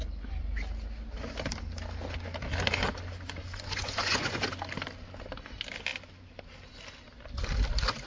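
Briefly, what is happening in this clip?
Dry branches and firewood being picked up and handled from a woodpile: scattered sharp knocks and cracks of wood, with dry rustling and scraping of twigs.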